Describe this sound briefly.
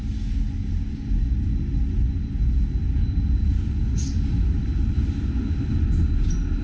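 Light-rail tram heard from inside the car: a steady low hum while it stands.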